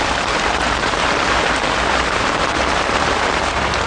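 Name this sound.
rain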